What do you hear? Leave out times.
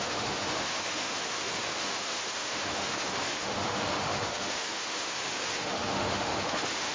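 Gyroplane in flight: the steady drone of its engine and propeller under a heavy rush of wind on the microphone. The engine note swells and fades a few times.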